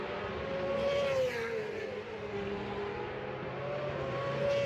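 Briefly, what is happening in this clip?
Superbike racing motorcycles running hard on track, engines climbing in pitch through the gears and dropping at each gear change, over and over.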